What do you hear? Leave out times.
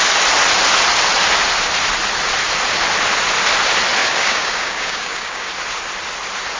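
Sea surf washing against a rocky shore.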